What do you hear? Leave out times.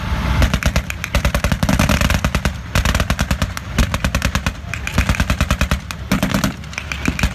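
Machine guns firing blanks in long rapid bursts, one burst after another with short breaks between.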